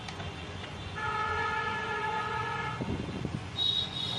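A vehicle horn sounds once, a steady honk of nearly two seconds starting about a second in, over a continuous rumble of road traffic. A short clatter follows, then a second, higher-pitched steady tone begins near the end.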